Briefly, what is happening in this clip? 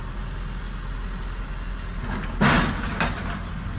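Diesel engine of a Caterpillar backhoe loader running steadily at a street excavation.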